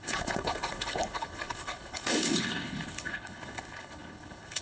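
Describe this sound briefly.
A pheasant flushes from the grass with a brief flurry.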